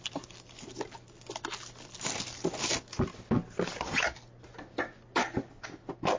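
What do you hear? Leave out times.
Plastic wrapping crinkling and tearing, with scattered clicks and taps, as a 2019-20 Upper Deck Series 2 hockey card tin is opened and its packs handled.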